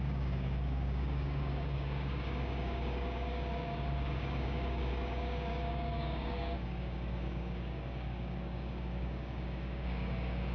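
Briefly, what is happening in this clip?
Heavy machinery running steadily at a waste recycling plant.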